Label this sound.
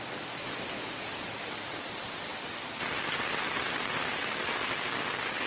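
rain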